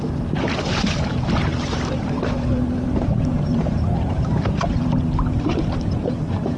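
Sailing dinghy underway: water washing against the hull, with irregular sharp knocks and clicks from the boat's fittings and a steady low hum underneath.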